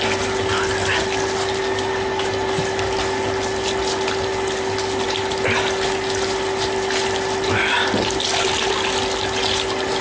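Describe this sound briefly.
Water pouring from a hose over a bather's head and body and splashing down, over the steady hum of a water pump.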